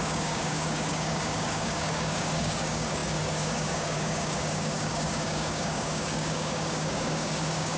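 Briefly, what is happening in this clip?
Threshing machine running steadily at harvest, blowing out chopped straw: a constant low hum under a loud, even rushing noise that does not change.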